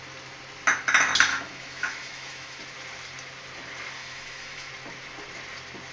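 Thick chicken curry sizzling in a frying pan while a wooden spatula stirs and scrapes through it, with a short burst of clattering against the pan about a second in.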